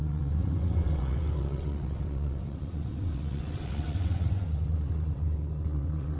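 Ginger tabby cat purring while being stroked: a steady, low rumble.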